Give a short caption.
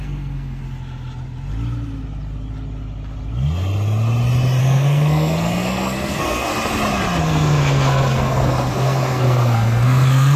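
Jeep Cherokee XJ engine running steadily.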